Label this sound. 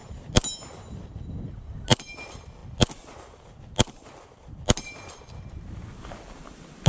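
pistol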